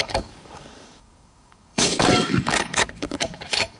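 A moderated bolt-action rifle fired once about two seconds in, a sudden loud crack; a sharp click comes right at the start, and a run of smaller clicks and knocks follows the shot.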